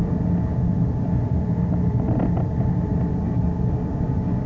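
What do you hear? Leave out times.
Steady low rumble of a ship's engines and machinery while the ship is under way, with a faint steady hum above it.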